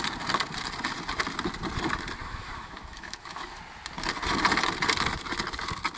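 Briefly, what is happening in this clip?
Hard plastic wheels of a child's Power Wheels Barbie Jeep ride-on crunching and crackling over loose gravel as it rolls along.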